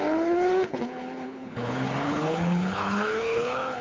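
Porsche 991 GT3's naturally aspirated flat-six revving up as it accelerates away, its pitch climbing before it breaks off about a second in. A second Porsche 911 then accelerates, its engine note rising steadily for about two seconds before falling away near the end.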